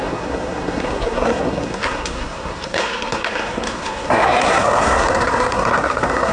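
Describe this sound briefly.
Skateboard wheels rolling on rough concrete in several long runs, broken by sharp clacks of the board popping, hitting the ground and landing.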